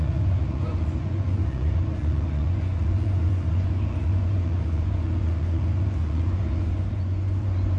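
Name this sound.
train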